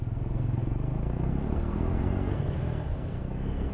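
Motorcycle engine running under way, its note rising as it accelerates about halfway through, with wind and road noise.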